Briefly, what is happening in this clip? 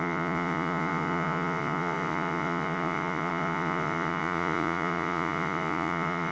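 AKT TT 250 Adventour motorcycle's single-cylinder engine running under way at a steady cruise, with a steady hiss of wind and road noise.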